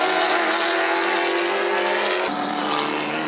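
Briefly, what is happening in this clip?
Race car engines at high revs as cars drive past on a circuit, the engine notes shifting in pitch.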